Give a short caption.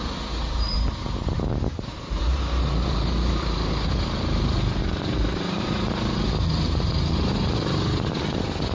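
Motorcycle engine running on the move, heard from on the bike with road and wind noise.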